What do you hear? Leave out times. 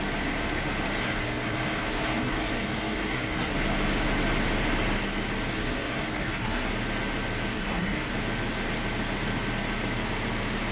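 Atelier François CE46 high-pressure (40 bar) piston air compressor running steadily under load: a loud, even mechanical din with a steady hum and whine.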